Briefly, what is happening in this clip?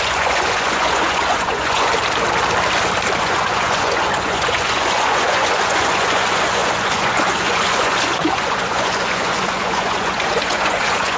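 Rushing, splashing water that swells and eases in waves, with a faint steady low hum underneath.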